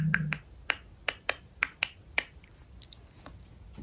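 A cat's claws ticking on a laminate floor as it walks: sharp light clicks, a few a second, dying away after about two and a half seconds. A low steady hum stops about half a second in.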